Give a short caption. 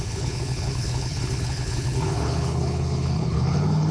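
Turbocharged small-block Ford V8 drag car (a Fox-body Mustang) rumbling at the starting line.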